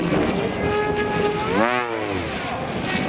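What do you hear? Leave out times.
Several electric RC helicopters flying aerobatics together. Their rotors and motors give off a dense whine whose pitches glide up and down and cross one another.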